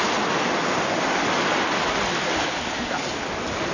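Small sea waves breaking and washing up onto a sandy beach, a steady rushing surf that slowly grows quieter.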